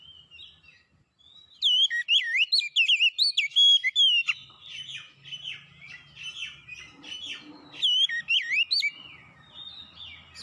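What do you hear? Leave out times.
A male Oriental magpie-robin (kacer) sings in a cage.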